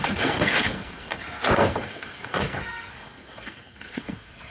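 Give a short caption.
Sharp cracks and knocks with rustling of large banana leaves as they are cut from the plant and handled.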